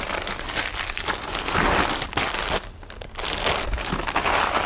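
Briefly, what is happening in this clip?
Packaging crinkling and rustling as it is handled, in irregular bursts.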